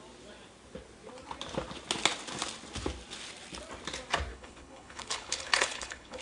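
Cardboard trading-card box being handled and opened, with irregular sharp taps, scrapes and rustles starting about one and a half seconds in, as the lid comes open and the foil card packs inside are touched.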